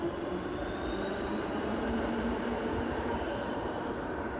Sound effects > Vehicles
tram-apple-11
outside, tram, vehicle, tramway